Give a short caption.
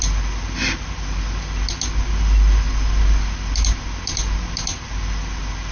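Light, sharp clicks, mostly in quick double pairs, from clicking on a laptop as its windows are opened and closed; a faint low hum sits underneath.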